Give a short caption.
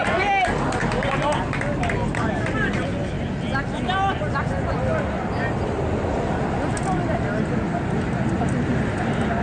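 Spectators chattering and calling out around a baseball diamond.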